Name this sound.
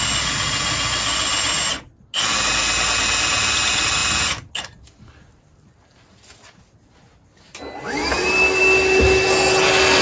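drill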